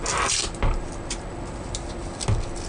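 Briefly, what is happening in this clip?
Laptop power cord being unwrapped from its Velcro strap and handled along with the AC adapter brick on a desk: scattered rustles, clicks and light knocks.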